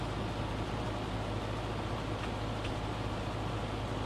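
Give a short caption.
1993 Janitrol 3.5-ton heat pump outdoor unit starting up in cooling mode.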